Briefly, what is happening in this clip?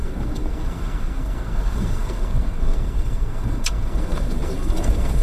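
Jeep Wrangler JK driving over a rough dirt track, heard from inside the cabin: a steady low rumble of engine and tyres with knocks and creaks from the body and suspension over the bumps.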